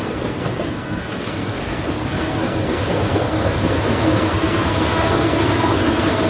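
Double-stack container freight train rolling past, its wagons clattering steadily over the rails, growing louder over the last few seconds as the rear diesel locomotive draws near.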